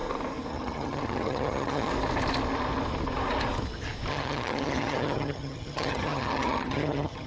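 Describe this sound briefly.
Mountain bike ridden fast down a dirt trail: a steady rush of wind buffeting the camera microphone, with the rumble and rattle of the tyres and bike over the dirt.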